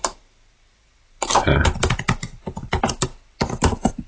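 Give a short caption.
Typing on a computer keyboard.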